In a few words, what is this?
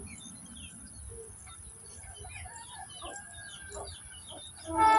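train horn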